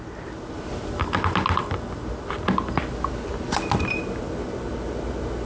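A quick run of light clicks about a second in, then a few single clicks, over a low steady room hum.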